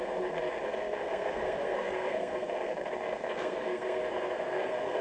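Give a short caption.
Steady rushing noise with no voices, played back through a television's speaker.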